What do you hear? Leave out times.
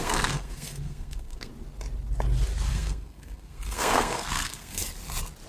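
Dry, brittle soap shavings crunching and crackling as fingers crumble and rub them in a heap, in several separate bursts.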